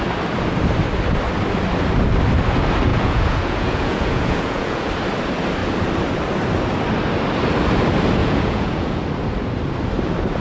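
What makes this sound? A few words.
ocean waves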